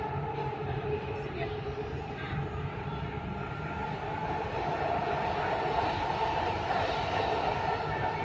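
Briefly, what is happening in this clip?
Dubai Metro train running, heard from inside the carriage.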